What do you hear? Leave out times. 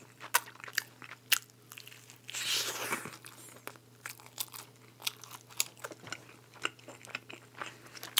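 Close-miked biting and chewing of stacked slices of thin-crust cheese pizza: many small crisp crunches and clicks.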